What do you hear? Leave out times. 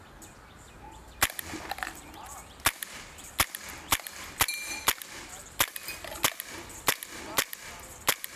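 Beretta M92A1 CO2 blowback air pistol firing: two single shots.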